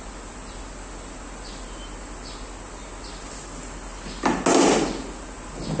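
Aluminium floor pieces of an inflatable boat clattering as they are handled and laid into the hull: a loud clatter about four seconds in and a smaller knock near the end.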